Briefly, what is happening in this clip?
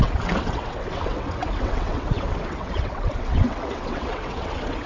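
Sea water washing and splashing against breakwater rocks, as a steady rush, with a few sharp knocks.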